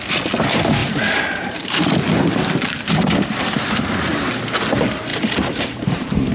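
Irregular crackling and knocking of dry debris being disturbed, with sharper knocks about 2, 3 and 5 seconds in.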